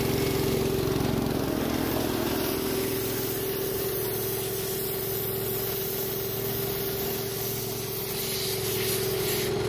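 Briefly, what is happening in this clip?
Rol-Air gas-powered air compressor running: its small gasoline engine turning the belt-driven pump at a steady speed with an even, regular pulse.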